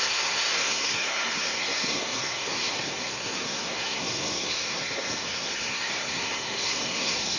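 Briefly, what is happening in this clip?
Airbus A321's jet engines running at taxi power as the airliner rolls slowly past close by: a loud, steady rushing noise with a high, held whine.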